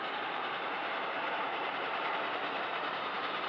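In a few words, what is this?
train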